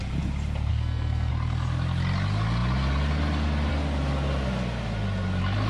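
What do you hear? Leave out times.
Modified Toyota Hilux rock crawler's engine revving up and down under load as the truck climbs a rock ledge.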